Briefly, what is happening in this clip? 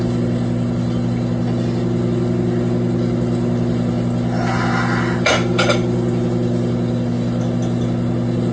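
Microwave oven running with a steady hum while heating a whole apple.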